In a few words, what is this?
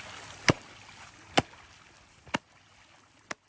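water slap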